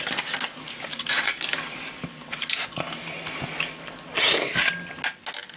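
Spoon clicking and scraping against a cup ramen cup, with scattered sharp clicks and a short burst of noise about four and a half seconds in.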